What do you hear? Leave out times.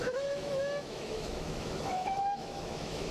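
GWR 'Hall' class 4-6-0 steam locomotive standing in steam, giving a steady hiss.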